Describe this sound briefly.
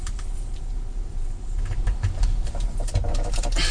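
Blade vignette scraper scraping a taped adhesive vignette off the inside of a car's glass windscreen: a run of small scratchy clicks and ticks.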